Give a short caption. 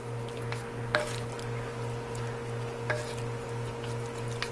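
Wooden spoons scooping sticky stir-fried chicken feet from a nonstick frying pan onto a plate.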